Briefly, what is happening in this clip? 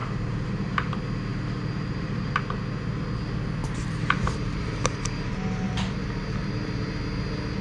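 Scattered sharp clicks over a steady low hum as the rig's menu is stepped through with a rotary encoder.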